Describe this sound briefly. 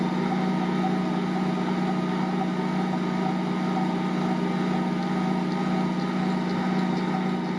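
Ankarsrum Assistent Original stand mixer running at a steady medium speed, its bowl turning a large, firm bread dough against the roller: a steady motor hum with no change in pitch.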